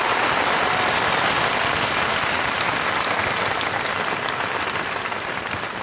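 Large audience applauding, loudest at the start and slowly fading.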